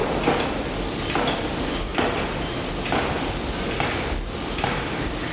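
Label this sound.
forging hammer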